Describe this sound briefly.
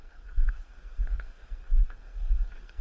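Walking footsteps jolting a handheld camera.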